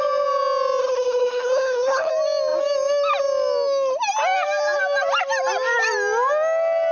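Coyote howling in long, slowly gliding notes, breaking into a run of quick, wavering notes about three and a half seconds in before settling back into the long howl.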